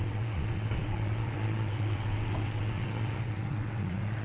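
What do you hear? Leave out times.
A steady low mechanical hum.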